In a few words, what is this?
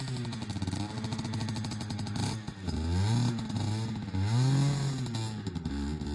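motorcycle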